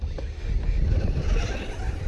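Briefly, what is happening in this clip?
Radio-controlled trucks running on a loose dirt track: tyres scrabbling and throwing dirt.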